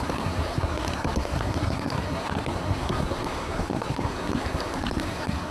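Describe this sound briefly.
Steady rain, with large drops striking close by as scattered sharp ticks.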